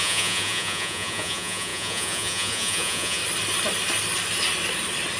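Steady sizzling hiss of chopped shallots, curry leaves and green chillies frying in oil in a pan, as thick blended tomato paste is poured in on top.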